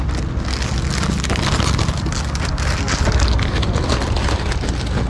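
Clear plastic bag crinkling and rustling as hands handle it close to the microphone: a dense run of crackles over a low rumble.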